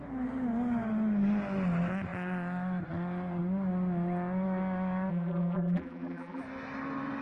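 Rally car engine under hard load as it passes on the stage, its note sagging then holding steady, with abrupt changes at gear shifts about one and a half, two and a half and five and a half seconds in; it is loudest in the middle and a little quieter after the last shift.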